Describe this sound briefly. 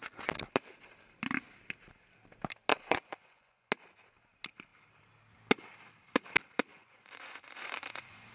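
Fireworks going off: many sharp bangs and pops at irregular intervals, some loud.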